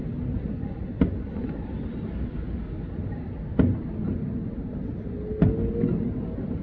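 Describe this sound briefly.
Aerial fireworks shells bursting in the distance: five sharp booms at irregular intervals over a steady low rumble.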